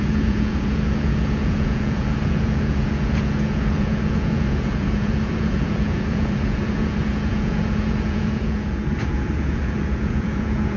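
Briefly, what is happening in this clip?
Airliner cabin air-conditioning running: a steady rush of air with a low hum.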